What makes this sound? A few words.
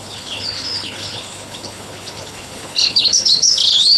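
bird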